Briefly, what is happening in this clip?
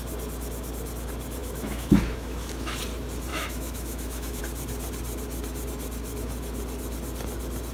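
Polishing cloth rubbed softly back and forth over the bare steel slide of a Taurus 709 Slim pistol, buffing in metal polish: a faint, steady rubbing over a low hum.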